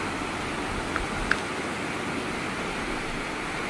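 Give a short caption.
Small lake waves breaking and washing steadily over a pebble shore.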